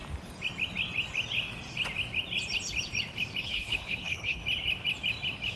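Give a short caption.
Songbirds calling, with many overlapping high chirps and rapid trills.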